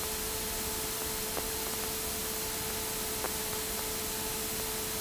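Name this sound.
intercom hiss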